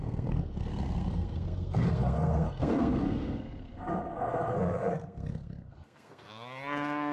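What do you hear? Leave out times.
A tiger growling and roaring in a run of harsh, rough calls.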